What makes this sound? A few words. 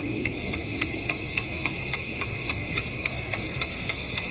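clock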